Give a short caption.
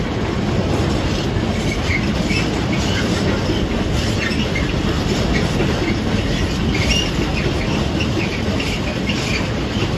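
Freight train wagons rolling past on the rails.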